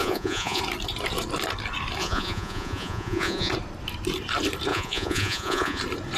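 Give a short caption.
Wooden spatula pressing and scraping cooked plum chutney through a perforated steel strainer: irregular wet squelching with many small clicks and scrapes as the pulp is forced through the holes.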